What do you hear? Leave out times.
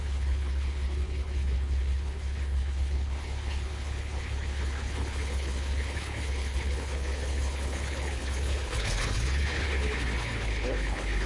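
Datsun L28 fuel-injected straight-six starting from cold.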